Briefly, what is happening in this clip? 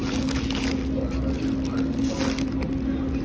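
Foil and paper food wrapping crinkling and rustling in short bursts as it is handled and opened, over the steady low hum of a car's cabin.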